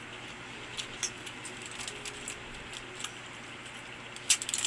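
Someone eating roast chicken by hand: scattered faint clicks and smacks of chewing and pulling at the meat, with a quick run of sharp clicks about four and a half seconds in, over a steady low hum.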